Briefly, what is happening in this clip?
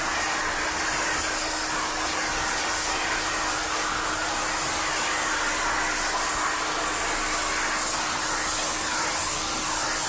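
Dog wash station's blower dryer blowing air through a hose nozzle onto a wet dog's fur.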